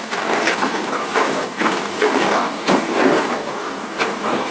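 Footsteps scuffing and crunching on a gritty cave floor: a run of irregular short steps about every half second to a second.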